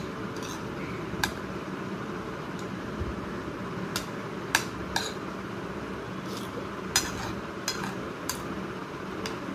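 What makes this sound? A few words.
spoon on plate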